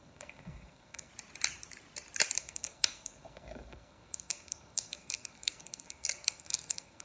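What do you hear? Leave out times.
Plastic pump bottle handled in the hands.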